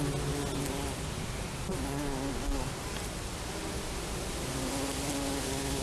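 Flying insects buzzing, their hum wavering up and down in pitch, with a couple of brief soft ticks about one and a half and two and a half seconds in.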